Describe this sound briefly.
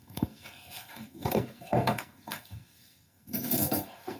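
Kitchen handling sounds: a series of short knocks and clatters as items around the coffee maker are picked up and moved.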